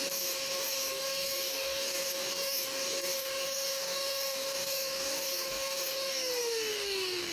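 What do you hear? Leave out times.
Electric angle grinder fitted with a flap disc, switched on and spinning up quickly, running at a steady whine.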